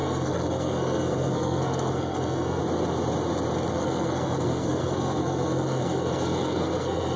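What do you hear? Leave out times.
Single-engine light aircraft's propeller engine running steadily, heard from inside the cabin.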